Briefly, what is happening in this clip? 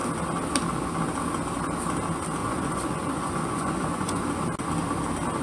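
Steady low room hiss, with a few faint light taps and rustles as lace trim is pressed down onto glued paper by hand.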